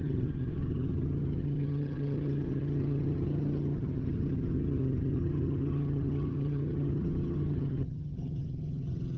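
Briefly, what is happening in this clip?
Yamaha Ténéré 700 parallel-twin engine pulling up a steep dirt track, its pitch rising and falling with the throttle.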